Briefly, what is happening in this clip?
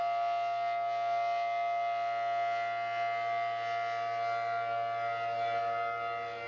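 ACA Allertor 125 outdoor warning siren sounding a steady alert: a loud, held two-pitch chord from its 10- and 12-port rotor. It swells and fades slowly as the rotating horn sweeps toward and away.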